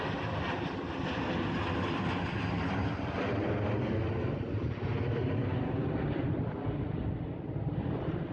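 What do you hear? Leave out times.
Boeing 737 airliner climbing out after takeoff and passing overhead.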